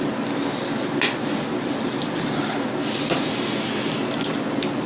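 A toddler eating Cheerios by hand in a quiet room: a few short, faint clicks and small wet mouth sounds as he chews and picks cereal from a plastic bowl. The two sharpest clicks come about a second in and a little past three seconds.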